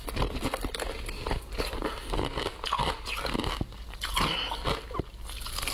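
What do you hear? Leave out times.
Close-miked biting and crunching of chunks of coloured frozen shaved ice, a dense, unbroken crackle of ice breaking between the teeth.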